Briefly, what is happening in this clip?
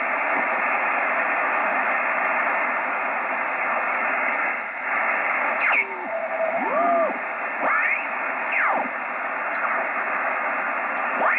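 Yaesu FR-101S shortwave receiver hissing with steady band noise on its speaker.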